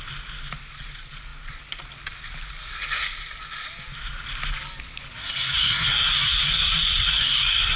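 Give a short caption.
Skis sliding and scraping over packed snow during a downhill run, with wind rumbling on the camera's microphone.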